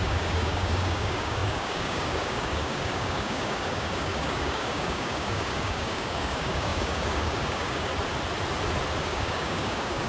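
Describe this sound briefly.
Glacier-fed Kennicott River rushing past in a steady, unbroken wash of fast water.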